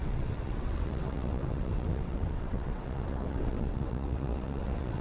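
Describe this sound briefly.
Heavy surf breaking and washing in, with wind buffeting the microphone; the wash surges louder several times.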